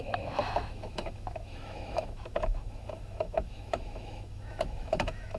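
Irregular light clicks and taps of a T30 Torx tool working against the steering wheel's plastic trim while reaching for the driver airbag's retaining screw, over a steady low rumble.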